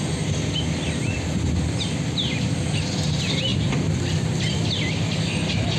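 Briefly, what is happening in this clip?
Small birds chirping, many short calls scattered throughout, over a steady low outdoor rumble.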